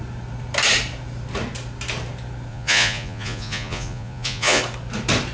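Plastic intake grille and latches of an LG one-way ceiling-cassette air conditioner clicking and snapping as hands press the panel shut, several sharp clicks spaced a second or two apart over a faint steady hum.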